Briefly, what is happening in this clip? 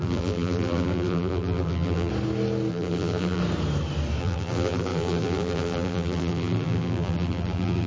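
Monster truck engine running loud, revving up and down as the truck drives and turns.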